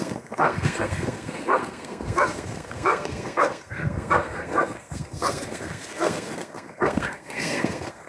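Footsteps crunching in packed snow, about two steps a second, an even walking rhythm.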